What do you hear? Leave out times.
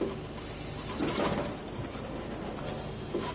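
Timber crane loading logs onto a Scania R440 timber truck: a series of irregular wooden knocks and clunks as the grapple handles the logs.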